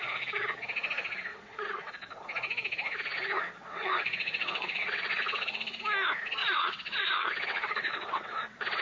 River Nemunas frogs. The bateries of my main recorder died, so, as always, back-up device is Sennheiser ambeo smart headset...
Birštono savivaldybė, Kauno apskritis, Lietuva, 19 June 2022